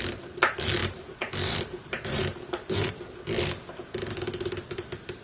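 Doxa Sub 300T's 120-click unidirectional dive bezel being turned by hand and ratcheting: about six short runs of rapid clicks, one every half second or so, then a quick string of separate clicks from about four seconds in.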